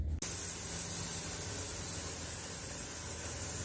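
A loud, even hiss that starts abruptly about half a second in, replacing a low hum.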